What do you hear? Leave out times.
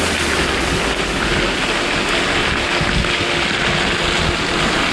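Wind rushing over the microphone of a bike-mounted action camera as a gravel bike rolls along a gravel track, with a steady low rumble and small crackles from the tyres on the stones.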